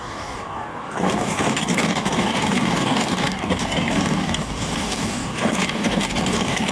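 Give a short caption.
Kids' ride-on toy truck converted to radio control, with a brushless motor driving it: a steady loud rolling rumble and drivetrain noise as it runs over asphalt and gravel.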